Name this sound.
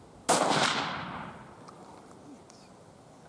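rifle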